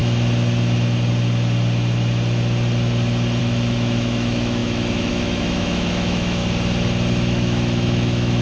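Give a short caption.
Steady cabin drone of a Cessna 310Q's two six-cylinder piston engines and propellers in a climb: a constant low hum with evenly spaced tones above it.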